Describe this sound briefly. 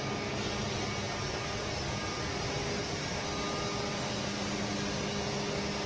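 Atlas Copco ZT37 oil-free rotary screw air compressor running in its compressor area: a steady rushing noise with an even hum under it.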